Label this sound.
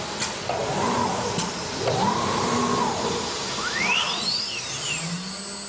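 CNC router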